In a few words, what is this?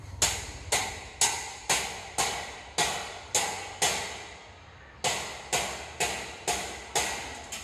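hammer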